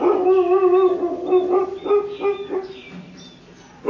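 Injured puppy crying out in pain while being handled: a sudden, wavering yelping cry lasting about three seconds, then a fresh yelp near the end.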